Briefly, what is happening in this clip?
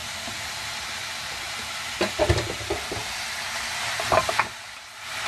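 Broccoli and onions sizzling in a small saucepan on a gas stove.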